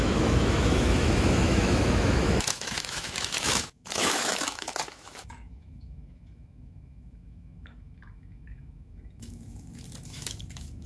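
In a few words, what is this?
paper bag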